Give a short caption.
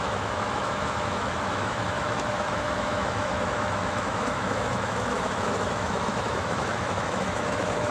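An EP1P electric locomotive hauls a passenger train slowly out of a station: a steady rumble and hum of the locomotive and the rolling train.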